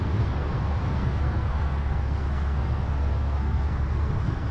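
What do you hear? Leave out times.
Steady road noise of a car driving along a highway: a low tyre rumble with a rush of wind.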